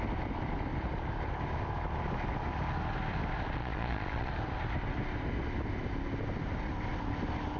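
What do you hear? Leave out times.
Royal Enfield Himalayan single-cylinder motorcycle running at a steady cruising speed: an even engine drone over a steady rush of road and wind noise, unchanging throughout.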